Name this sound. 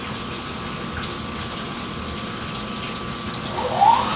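CNC mill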